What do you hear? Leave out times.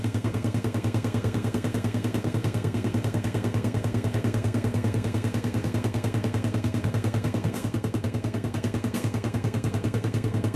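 Dual 833A vacuum tube Tesla coil firing at full output: its discharge arcs make a loud, steady, harsh buzz of rapid crackling pulses over a low hum.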